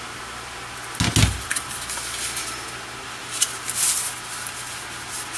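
Glue bottle and cardstock handled on a cutting mat: one dull knock about a second in, then faint rustles and taps of paper being placed and pressed down.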